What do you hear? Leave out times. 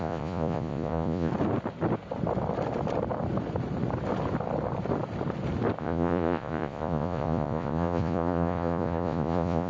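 Wind buffeting the microphone while travelling, mixed with a steady rumble of vehicle and road noise, without a break.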